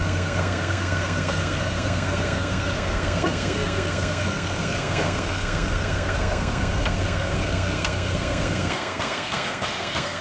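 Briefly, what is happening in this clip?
C11 171 steam tank locomotive standing in steam: steady hiss with a low hum.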